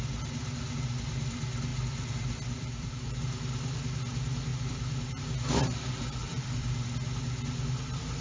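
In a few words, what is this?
car engine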